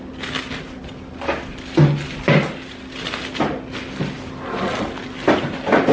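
Tissue paper rustling and crinkling in irregular strokes as the layers of a paper pom-pom flower are pulled apart and fluffed by hand. Two louder handling noises come about one and a half and two seconds in.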